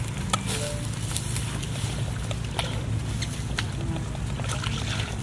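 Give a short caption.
Footsteps crackling and rustling through dry grass, in scattered short clicks, over a steady low rumble.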